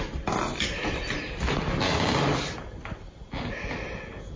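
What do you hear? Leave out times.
Knocks and rustling of a kitten scuffling on a wooden parquet floor while grabbing and batting a plastic lattice toy ball.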